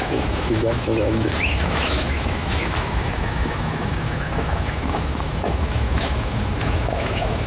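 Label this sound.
rooster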